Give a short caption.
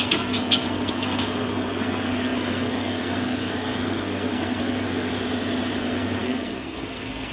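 Caterpillar 320C hydraulic excavator's diesel engine running steadily.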